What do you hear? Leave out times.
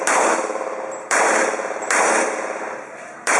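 Semi-automatic pistol firing a rapid, irregular string of about a dozen shots, many in quick pairs, each shot leaving a long ringing tail.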